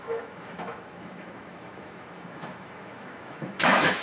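Pneumatic nail gun firing once near the end, driving a nail through crown molding: a single sharp, loud crack with a short tail. Before it there is only faint room noise.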